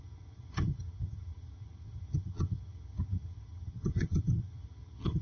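Typing on a computer keyboard: irregular key clicks with a low thump under each, starting about half a second in and coming in quick flurries of several keystrokes with short gaps between them.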